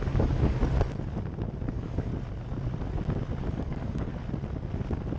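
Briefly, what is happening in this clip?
Cessna 340's twin turbocharged six-cylinder piston engines running on the ground, with propeller wash buffeting a tail-mounted microphone.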